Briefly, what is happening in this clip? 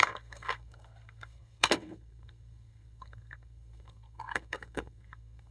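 Small plastic toy figurines being handled and set down on a tabletop and playset: scattered clicks, taps and scrapes, with close handling rustle.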